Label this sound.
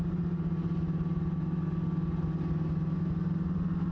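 snowmobile engine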